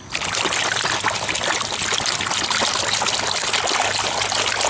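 Water splashing and sloshing in a plastic tub as a hand scrubs a muddy plastic toy helicopter underwater. It starts about a third of a second in, keeps up steadily, and stops near the end.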